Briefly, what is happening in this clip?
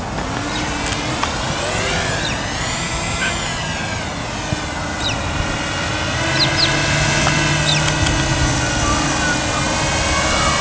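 Walkera F210 FPV racing quadcopter flying fast passes, its brushless motors and propellers making a high whine that rises and falls in pitch over and over as it speeds up, turns and sweeps past.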